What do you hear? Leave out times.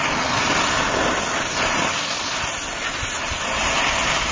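Oxy-fuel cutting torch flame hissing steadily as it heats a steel twist drill bit toward red heat for hardening.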